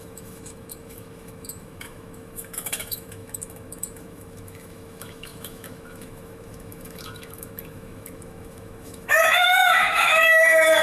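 Lemon juice dripping into a steel bowl of liquid, with small plastic clicks from a hand-press lemon squeezer being worked. Near the end a rooster crows loudly for about two seconds.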